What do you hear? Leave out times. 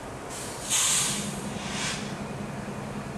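Freight train rumbling.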